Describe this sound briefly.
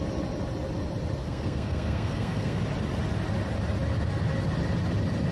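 A steady, deep noise track for sleep, heaviest in the low end, with faint steady hum tones running through it.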